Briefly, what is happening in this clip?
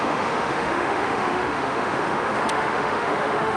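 Boeing 787-9 Dreamliner's jet engines at takeoff thrust, a steady distant roar as the airliner climbs away after takeoff.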